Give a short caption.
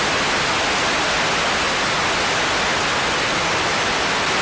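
FM radio static.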